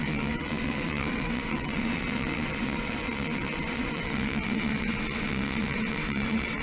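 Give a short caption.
Kyosho Quatrox Eye mini quadcopter's electric motors and propellers running with a loud, steady whine, heard through the drone's own onboard camera.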